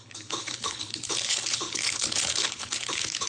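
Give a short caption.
Foil wrapper of a Donruss soccer trading-card pack crinkling as it is handled and worked open by hand.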